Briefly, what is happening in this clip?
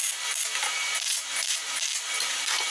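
MIG welder welding steel plate and tube.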